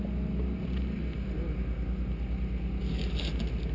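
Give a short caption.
Wheel loader's diesel engine running with a steady low drone.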